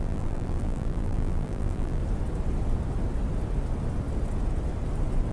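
Steady rain-and-thunder ambience: an even, unbroken noise heaviest in a low rumble, with no distinct events.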